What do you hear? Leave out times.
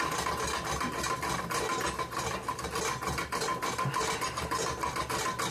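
Fast metallic clicking and rattling at the hanger of a Fanimation Odyn DC-motor ceiling fan, under a steady low hum. The hanger grommet is shifting back and forth on a J hook because the fan swivels instead of sitting in its ball-socket bracket.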